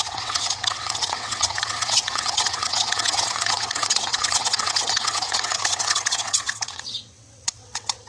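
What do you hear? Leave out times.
Old Soviet spinning reel cranked by hand.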